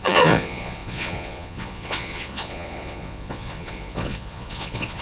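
A short vocal exclamation falling in pitch about a quarter second in. It is followed by a few faint, scattered knocks as model pieces are handled and set down on a wooden counter.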